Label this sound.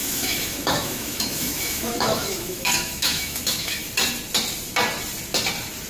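wok stir-frying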